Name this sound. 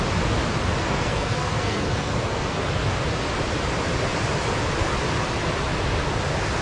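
ocean waves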